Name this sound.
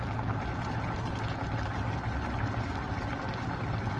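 simmering stew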